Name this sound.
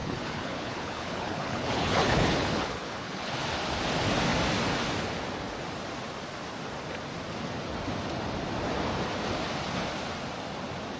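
sea waves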